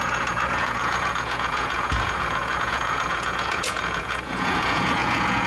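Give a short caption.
Atlas 618 six-inch lathe running under power on a thread-cutting pass.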